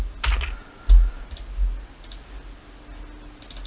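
Typing on a computer keyboard: a handful of separate key taps, the sharpest a little after a second in, then fainter ones spaced out toward the end.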